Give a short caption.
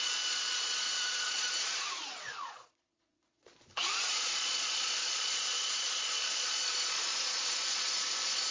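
Handheld electric belt sander running while it grinds down a motorcycle seat's foam padding.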